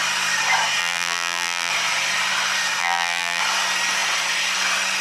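Haynes HM04R transparent model four-cylinder engine turning over on its small battery-powered electric motor, with a steady whir and hum of motor and plastic gears. The mechanism is stiff-turning and its motor pinion gear is split.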